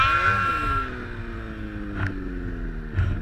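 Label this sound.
snowmobile engine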